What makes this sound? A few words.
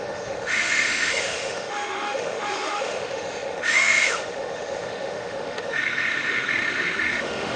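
RC excavator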